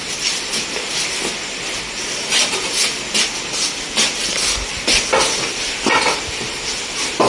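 Steady hiss of rain, with a series of irregular wooden knocks and clatters as a woven charpai's frame is handled and stood upright against a wall.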